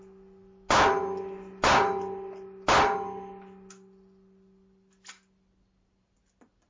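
Three shots from an ISSC M22 .22LR pistol with a compensator, fired about a second apart, each followed by a ringing tail that fades over a couple of seconds. A few quieter clicks come after.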